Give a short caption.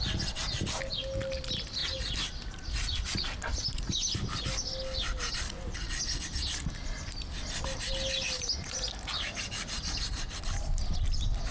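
Knife cutting and scraping through a raw beef joint on a wooden cutting board.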